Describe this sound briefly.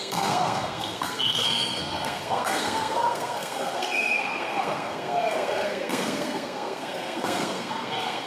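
Indoor volleyball play on a hardwood gym court: repeated sharp hits of the ball and short high squeaks of shoes on the floor, echoing in a large hall, over background voices.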